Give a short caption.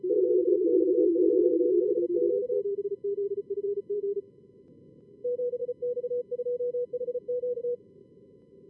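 Morse code (CW) tones from a contest logger's simulated radio stations, keyed fast at pitches around 400 and 550 Hz, over a low receiver hiss.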